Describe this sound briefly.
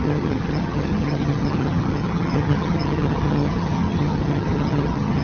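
Steady low outdoor rumble by the water.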